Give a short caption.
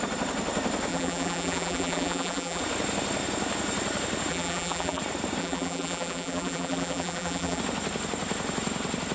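CH-47 Chinook tandem-rotor helicopter hovering low while lifting a water-filled firefighting bucket on a long line: a loud, steady, rapid rotor beat with a high steady whine on top.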